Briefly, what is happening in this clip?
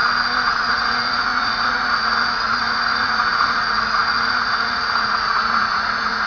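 Brushless motors and propellers of a small DIY foam-frame quadcopter in steady flight, whirring with a constant hum and a high whine, heard through the drone's onboard camera microphone.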